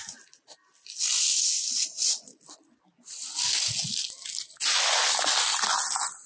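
Footsteps crunching and rustling through a thick layer of dry fallen leaves, in several bouts with a short pause about two and a half seconds in, loudest around four and a half to five and a half seconds in.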